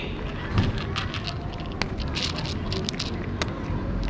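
Cat eating from a plate close by, its chewing making a string of short, irregular crackling clicks.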